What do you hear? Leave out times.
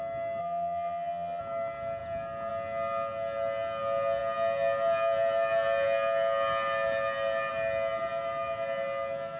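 Outdoor electromechanical civil defense sirens, chiefly a Federal Signal Model 5 and a Federal Signal Thunderbolt, sounding together at full speed in a steady blended wail of two held pitches.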